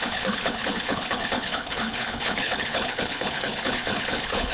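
Wire whisk beating a small amount of vinaigrette in a stainless steel mixing bowl: rapid, even metal-on-metal rattling strokes that stop near the end.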